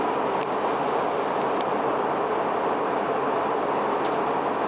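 Steady cabin noise inside a Boeing 717 airliner in flight: the even hiss of airflow and jet engines, with no change in level. A few faint clicks sound over it.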